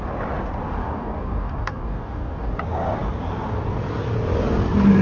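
Low background rumble that swells near the end, with a few faint light clicks as the wires and plastic connectors of a washing machine's control panel are handled.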